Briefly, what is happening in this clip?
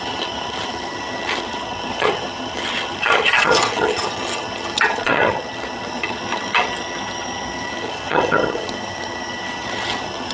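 Steel parts and locking clamp pliers handled on a steel workbench: scattered clanks, knocks and scrapes.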